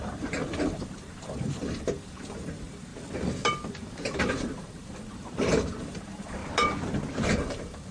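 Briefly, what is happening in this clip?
A boat knocking and sloshing in choppy water: an uneven wash of water against the hull, broken by irregular sharp metallic knocks, a few of which ring briefly.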